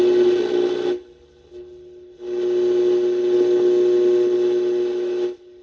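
Magnavox handheld radio tuned across the AM band, played through a record player's speaker: static with a steady whine. It cuts out about half a second in, comes back loud about two seconds in, and drops away again near the end as the dial turns.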